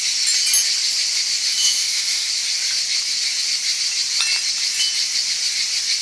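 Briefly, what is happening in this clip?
Steady high-pitched chorus of insects.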